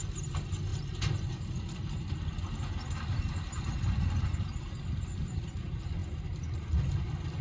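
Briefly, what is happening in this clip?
Tractor engine running steadily under load while it pulls a round baler picking up hay.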